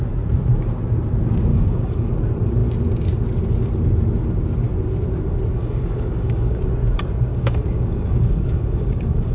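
Car driving on a winding country road, heard inside the cabin: a steady low rumble of engine and tyres. Two faint clicks come a little past halfway.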